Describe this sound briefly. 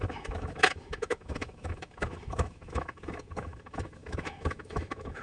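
Irregular small clicks and scrapes of a screwdriver turning out T20 screws from the metal bottom plate of a Husqvarna Viking Designer SE sewing machine, mixed with light knocks from handling its plastic housing.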